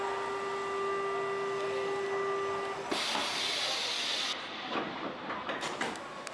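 On board a CPTM Series 5500 commuter train, a steady door warning buzzer sounds for about three seconds. A loud burst of air hiss follows as the doors close, then a series of knocks and clunks.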